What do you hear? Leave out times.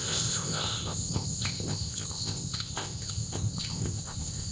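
Steady high chirring of insects, with soft chewing and mouth clicks scattered over it as a man eats rice, pork and cucumber by hand.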